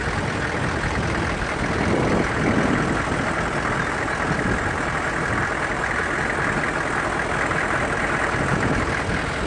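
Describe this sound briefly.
Vehicle engine idling steadily, a constant hum with hiss.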